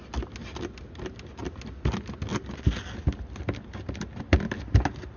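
Wooden wall shingles knocking and clacking as a hand pushes and taps on them: a run of irregular knocks, louder and deeper near the end. The shingles give and rattle because the wall sheathing behind them is rotted.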